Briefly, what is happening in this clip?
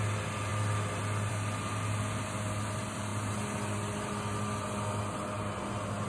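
John Deere Grasshopper 2780 self-propelled mower running steadily while mowing grass seed, its engine hum with an even low pulse and a broad hiss from the machine.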